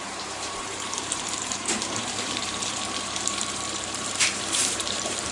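Butter sizzling as it melts and foams in a saucepan: a steady hiss with fine crackle. This is the first stage of making a roux. A light click comes about four seconds in.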